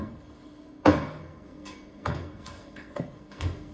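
Plastic cat carrier knocking and clattering on a stainless steel exam table as its top is handled and opened: a series of sharp knocks, the loudest about a second in.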